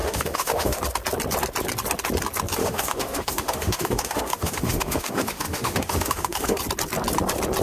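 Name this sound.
horse hooves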